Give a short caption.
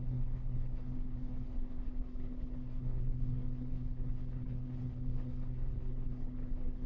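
Steady drone of a Beechcraft G58 Baron's two six-cylinder Continental IO-550 engines and propellers, heard inside the cockpit in flight: a low hum with a few steady tones above it.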